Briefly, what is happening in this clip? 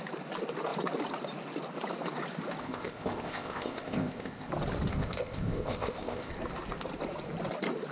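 Small waves lapping against the rocks at the water's edge, with scattered small clicks and taps.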